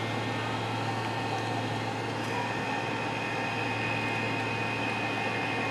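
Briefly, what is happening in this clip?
Steady cabin hum of an American Airlines MD-80 (Super 80) taxiing, its rear-mounted Pratt & Whitney JT8D turbofans at low power.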